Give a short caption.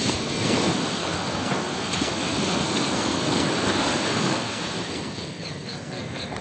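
Sea surf breaking and washing up the beach.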